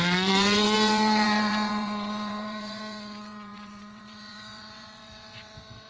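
OS 46 two-stroke nitro glow engine of an RC plane at full throttle, a steady high-pitched buzz. It rises in pitch in the first half-second as the throttle opens, then holds steady while slowly fading as the plane takes off and flies away.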